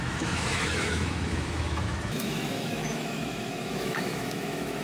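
Road traffic passing, a vehicle rumbling by in the first half, then a sharp metallic click of a tool about four seconds in.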